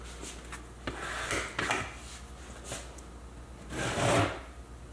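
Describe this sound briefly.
Small plastic notched trowel scraping through tile mastic on a wall, combing off the excess adhesive.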